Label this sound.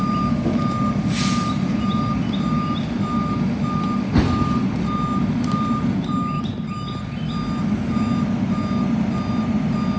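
garbage truck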